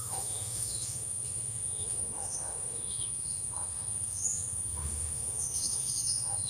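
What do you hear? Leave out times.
Small birds chirping in short, scattered calls over a steady high-pitched whine.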